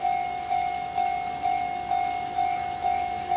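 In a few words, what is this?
crossing bell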